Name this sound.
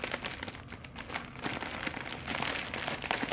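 snack bag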